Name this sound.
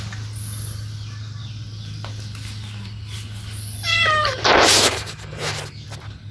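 cat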